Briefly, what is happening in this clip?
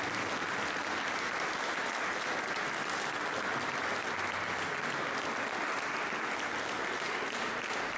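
Audience applauding.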